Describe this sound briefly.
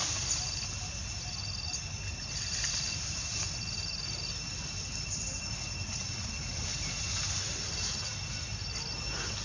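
Outdoor ambience.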